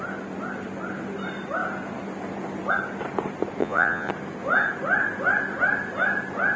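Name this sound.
animal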